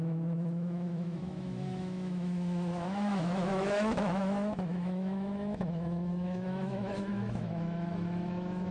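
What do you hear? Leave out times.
Rally car engine accelerating hard, its note climbing through several gear changes.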